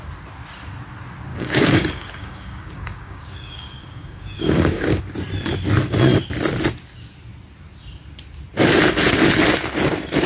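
Crinkling and rustling of a plastic feed bag being handled, mixed with footsteps in dry leaf litter, in noisy spells: a short sharp one about a second in, then longer ones around four and eight seconds in.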